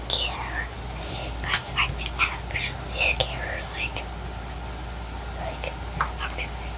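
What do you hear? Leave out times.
A child whispering very softly close to the microphone, in scattered breathy syllables over a faint low hum.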